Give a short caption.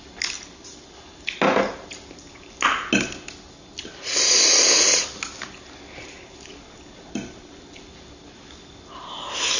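Close-up eating sounds of chow mein noodles: a fork clicking and scraping on a plate many times, noodles slurped in three loud drawn-in swells, and chewing.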